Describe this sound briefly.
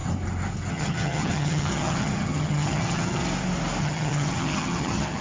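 Heavy engine of a converted school-bus-style passenger bus revving as the bus pulls away and drives past.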